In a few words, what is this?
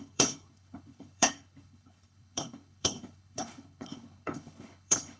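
fork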